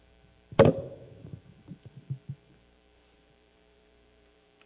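A handheld microphone set down onto a table: one loud knock about a second in, then a few softer knocks and handling rustles over the next two seconds. After that only a faint steady electrical hum.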